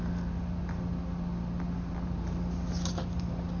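Craft knife blade cutting through paper on a cutting mat: faint scratchy strokes, a little stronger about two and a half to three seconds in, over a steady low hum.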